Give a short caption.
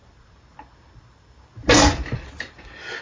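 Handling sounds at a fur sewing machine: leather and fur rustling and scraping, with scattered light clicks, as the pieces are set between the machine's feed wheels.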